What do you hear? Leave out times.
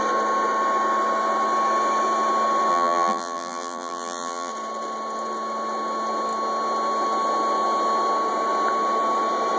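Hot-air popcorn popper switched on with green coffee beans in its chamber.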